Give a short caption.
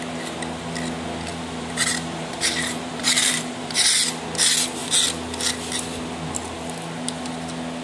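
Small round metal slices clinking against each other and a metal surface as they are spread out.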